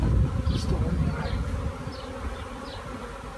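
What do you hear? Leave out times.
A honey bee swarm buzzing, many bees in flight around a swarm-catching box and a tree, a steady drone.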